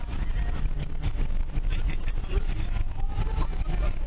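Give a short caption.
Steady low rumble of a car driving, heard from inside the cabin, with indistinct voices over it.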